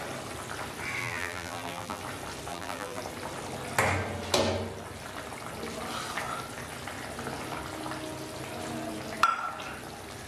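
Thin ridge gourd and potato curry broth simmering at the boil in an open wok: a steady bubbling hiss. There are two sharp knocks about three and a half seconds in and another near the end.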